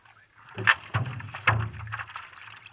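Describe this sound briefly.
Stand-up paddleboard paddled through broken lake ice.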